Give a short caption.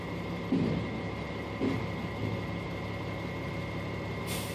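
Truck engine running at low speed, heard from inside the cab, with knocks and rattles at uneven intervals as it rolls over a rough gravel drive.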